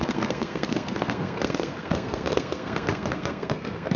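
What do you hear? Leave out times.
Many fireworks going off at once: a dense, irregular crackle of bangs and pops.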